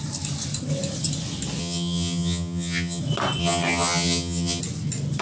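Light kitchen handling sounds as pizza dough is pressed out by hand on a floured silicone pastry mat. Mostly quiet, with a few sharp clicks and knocks past the middle and again near the end.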